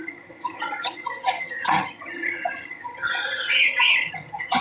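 A knife chopping raw chicken on a cutting board: a few sharp knocks, one much louder about two seconds in and two more near the end.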